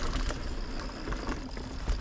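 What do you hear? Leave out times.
Polygon Siskiu mountain bike descending a rocky dirt trail, its tyres crunching over rock and loose dirt and its parts clattering, with wind buffeting the microphone.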